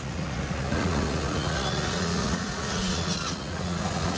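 Electric centrifugal juicer's motor running steadily while peeled sweet limes are pressed into it, with a few short, sharp noises.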